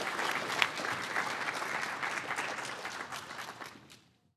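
Audience applauding, a dense patter of many hands clapping that fades out about three and a half seconds in.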